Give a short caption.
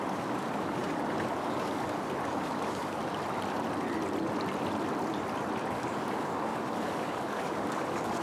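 Steady rush of flowing river water, an even wash of sound with no change in level.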